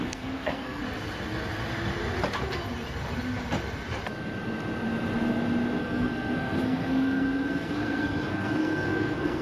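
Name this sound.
electric train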